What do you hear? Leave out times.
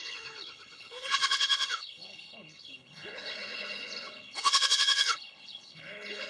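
Young goats bleating.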